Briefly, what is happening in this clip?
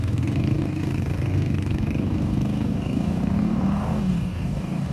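An engine running steadily close by, a loud low hum that wavers a little in pitch.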